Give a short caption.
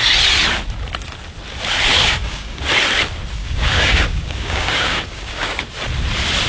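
A bendable rod being pushed through the fabric sleeve of a late-1980s kite.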